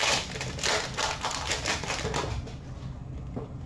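The foil wrapper of a Panini Mosaic football card pack is torn open, then crinkles and clicks in a quick run of short, crisp crackles for about two seconds as the cards are handled. After that the handling goes on more quietly.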